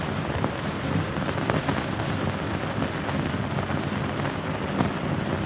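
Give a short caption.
Steady hiss with scattered crackles and pops, the surface noise of an old optical film soundtrack, with no dialogue over it.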